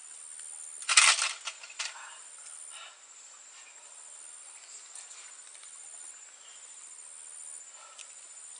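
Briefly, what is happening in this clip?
Steady high buzzing of insects, rising and falling in pulses, with scattered rustles and light knocks of someone moving on bare rock.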